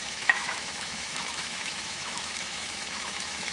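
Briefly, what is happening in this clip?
Onions, green chilies and garlic paste frying in oil in an aluminium pot: a steady sizzle.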